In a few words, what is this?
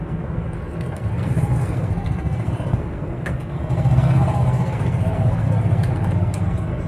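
motor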